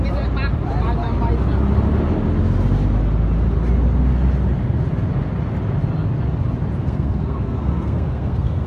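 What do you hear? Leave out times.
Roadside traffic noise with a crowd's chatter.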